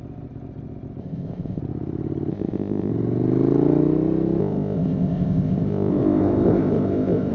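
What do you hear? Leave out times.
KTM 1290 Super Adventure S's V-twin engine through a Wings aftermarket exhaust, pulling hard with rising pitch and upshifting through the gears.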